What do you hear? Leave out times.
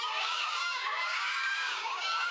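A class of young children cheering and shouting all at once, a steady mass of many high voices.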